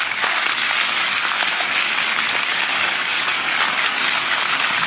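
Fountain jets splashing steadily onto a plaza pool, an even hiss of falling water.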